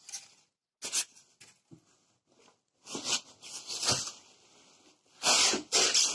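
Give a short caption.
Cardboard box packaging and plastic wrap handled by hand.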